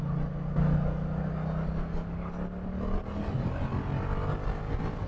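Yamaha MT-07's parallel-twin motorcycle engine pulling on the road, its note rising gently for about two seconds, then easing off and settling lower a little past halfway as the throttle is rolled back.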